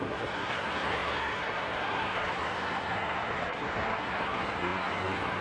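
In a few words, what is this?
subway train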